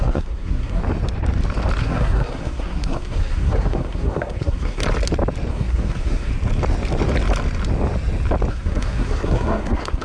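Wind buffeting an action camera's microphone on a mountain bike descending at speed. Tyres rumble over a rough dirt trail, and the bike rattles and knocks repeatedly over bumps.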